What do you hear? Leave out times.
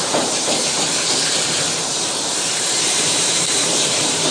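Water spraying steadily from a bathing hose sprayer onto a dog's wet coat, with a few brief knocks.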